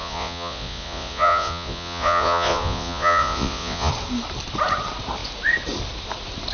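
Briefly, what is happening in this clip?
Two six-month-old puppies, a bullmastiff and a labrador, play-fighting: claws scrabbling and clicking on stone tiles throughout.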